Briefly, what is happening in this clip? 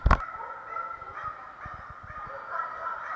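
Many dogs barking and yelping over one another in a large echoing hall.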